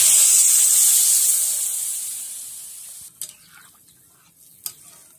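Water poured into hot oil in a kadai of frying fish and potatoes: a sudden loud sizzle that dies down over about three seconds.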